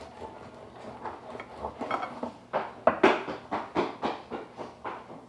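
A knife cutting through a roasted duck on a wooden cutting board: a quick run of crunching cuts and knocks against the board, loudest in the middle.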